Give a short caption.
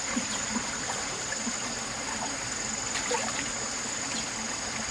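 Stream water trickling under a steady, high-pitched insect drone, with a few short sharp sounds now and then.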